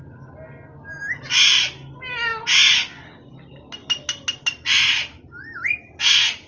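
Alexandrine parakeet calling: four loud, harsh squawks, with shorter pitched whistling calls between them and a quick run of about five sharp clicks midway.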